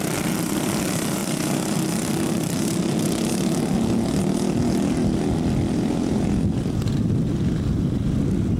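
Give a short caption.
Engines of several dirt racing karts running at speed in a pack, growing louder and softer as the karts come past and move away.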